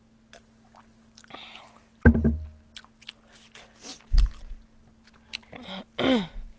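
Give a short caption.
A person drinking from a glass beer mug.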